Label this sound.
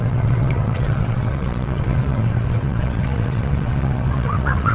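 ambience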